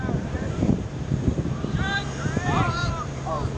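Wind rumbling on the microphone, with several people shouting across an open field about halfway through.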